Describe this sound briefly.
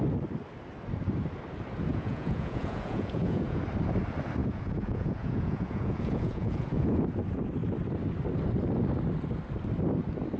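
Wind buffeting the microphone at the edge of shallow sea water, a loud, gusty rumble.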